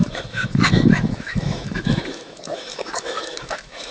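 Street dogs making small sounds close to the microphone, over a low rumbling noise that fills the first two seconds and then dies away.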